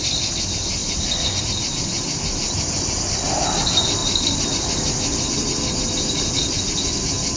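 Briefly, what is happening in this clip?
Steady chorus of insects: a high, fast-pulsing buzz that runs without a break.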